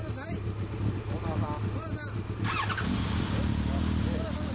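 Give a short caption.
Inline-four motorcycle engine idling steadily, freshly started.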